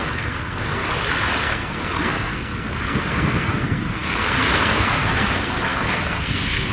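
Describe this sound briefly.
Small waves washing at the shoreline.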